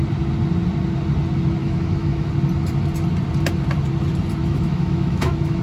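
Steady low rumble with a constant hum inside an Airbus A319's cabin at the gate, with two sharp clicks, one about midway and one near the end.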